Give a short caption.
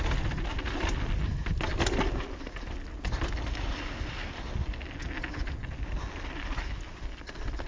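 Downhill mountain bike riding fast down a rough dirt trail: a steady low rumble of tyres and wind buffeting the action camera's microphone, with rattling and knocks from the bike over the bumps.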